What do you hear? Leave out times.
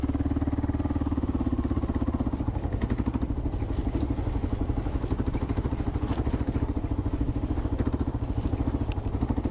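Kawasaki KLR650's single-cylinder four-stroke engine running steadily as the motorcycle rides down a rough dirt trail, with occasional light clicks.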